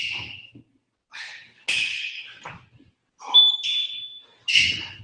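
Thumps and scuffs of hands and sneakers landing on a wooden floor during burpees, four times. A little past halfway a high, steady beep of about a second from an interval round timer marks the end of a timed interval.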